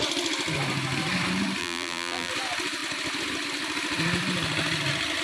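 An engine running steadily at idle with a fast, even chug. Two short low tones, each about a second long, sound over it, once early and once past the middle.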